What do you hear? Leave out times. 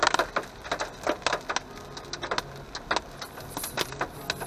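Hail pelting a car's windshield and roof, heard from inside the cabin.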